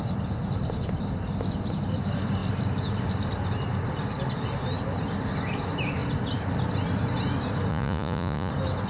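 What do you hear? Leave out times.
A flock of finches twittering and chirping continuously.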